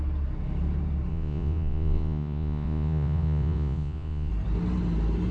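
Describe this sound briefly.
Cummins ISX diesel engine of a 2008 Kenworth W900L semi truck pulling away. Its note drops and rises several times as it works through the gears.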